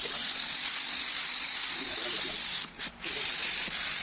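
Gravity-feed paint spray gun hissing steadily as it lays the colour coat onto a car bonnet. The hiss cuts out twice, very briefly, about three seconds in.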